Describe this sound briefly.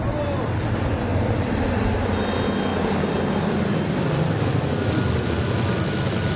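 Vintage piston-engined propeller airliner flying low overhead.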